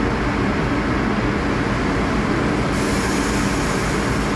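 R62A subway train on the 1 line running near the platform: a steady rumble and hum with a few low held tones. A high hiss comes in about three seconds in and lasts under two seconds.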